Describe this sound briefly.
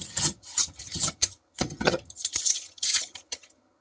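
Kitchen knife cutting through raw onions and knocking on a cutting board, with crisp crunching cuts.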